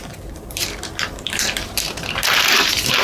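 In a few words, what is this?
plastic bag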